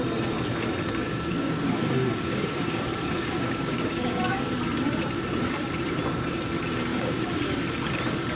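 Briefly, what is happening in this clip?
Steady rush of running water in a penguin pool, with a faint thin whine held underneath.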